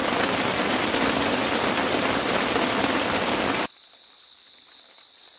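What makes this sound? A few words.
rain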